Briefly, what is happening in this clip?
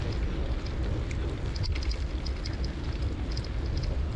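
Wind buffeting the microphone of a moving camera, a steady low rumble, over tyres hissing on a wet, slushy road, with scattered light ticks.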